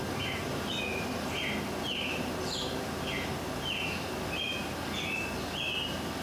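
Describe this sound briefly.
A bird singing a run of about a dozen short chirping notes, a few of them sweeping sharply upward, over a steady background hiss.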